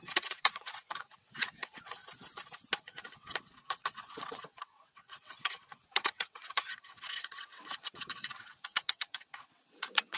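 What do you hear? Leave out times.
Rapid, irregular clicking and scraping of metal on metal from hand work on a pocket knife's parts.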